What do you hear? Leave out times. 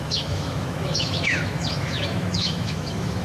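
Several birds chirping and singing: many short, high chirps and quick falling whistles, over a low steady hum.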